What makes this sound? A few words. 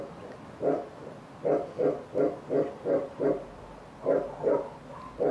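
animal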